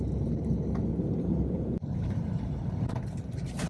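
Steady low rumble of engine and road noise heard from inside a moving passenger shuttle van.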